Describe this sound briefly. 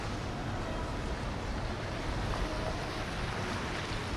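Boat engine running as a boat passes on the river, a steady drone mixed with the wash of water, and wind buffeting the microphone.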